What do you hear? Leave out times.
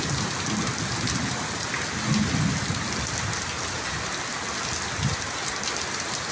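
Heavy rain falling steadily onto flooded ground and standing water, with scattered small drop ticks.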